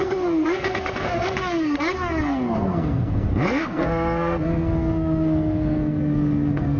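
Yamaha XJ6 motorcycle's inline-four engine under way, heard from the rider's seat. The note wavers with small throttle changes, falls away for about a second, jumps back up with a quick rev about three and a half seconds in, then settles into a steady, slowly falling note.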